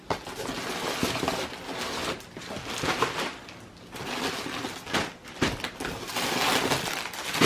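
Plastic-wrapped clothing packages rustling and crinkling as hands rummage through a cardboard box, with light knocks and scrapes against the cardboard.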